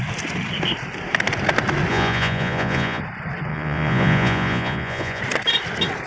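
Tata Super Ace engine and starter turning over or running, heard from underneath at the starter motor, with a fast low pulsing; it stops near the end.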